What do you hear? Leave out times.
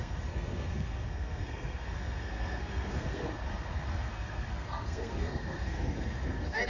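Car driving at highway speed: a steady, loud rumble of road and wind noise, with faint voices underneath.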